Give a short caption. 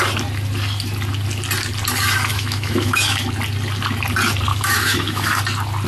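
A spatula stirring and scraping a thick beef and cabbage curry in a black karahi, in irregular strokes against the pan, over a steady low hum.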